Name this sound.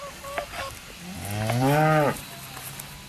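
cow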